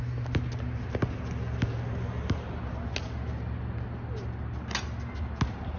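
A basketball dribbled on an outdoor hard court: sharp bounces about every two-thirds of a second, then, after a jump shot, a few scattered bounces and a longer ringing hit just after four and a half seconds in. A steady low hum runs underneath.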